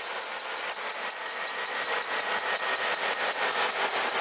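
A running car engine's serpentine drive belt squealing in a rapid, even series of high-pitched squeaks. This is the sign of the belt slipping on its pulleys, from a belt that is old and glazed or a tensioner that is not keeping it tight enough.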